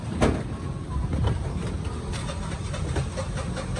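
Steady low engine rumble of street traffic, with a sharp knock about half a second in and a few lighter clicks and clatters from work at the stall.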